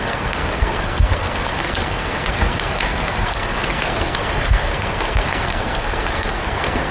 Walking Festival of Sound
13 October 2019
Abandoned playground, underneath play equipment, rain hitting metal.
13 October 2019, 15:10